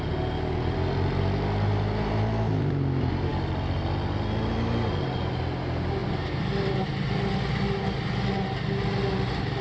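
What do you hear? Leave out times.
Heavy farm diesel engines running: a Fendt tractor pulling a loaded silage trailer under load.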